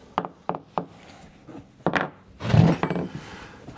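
Hand tools clicking, knocking and scraping against a petrol chainsaw's engine while a spark plug that is screwed in far too tight is being worked loose. There are a few sharp clicks in the first second, then two longer scraping rasps about two and three seconds in.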